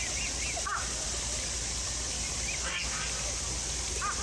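Chinese geese (domestic swan geese) calling: short calls in small clusters, several in quick succession a few times through, over steady low background noise.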